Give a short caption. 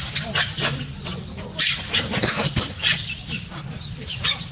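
Macaques giving repeated short, high-pitched screams and squeals in quick bunches.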